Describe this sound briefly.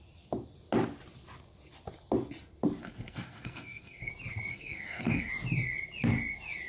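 Slime being kneaded by hand in a plastic bowl: irregular sticky pops and slaps.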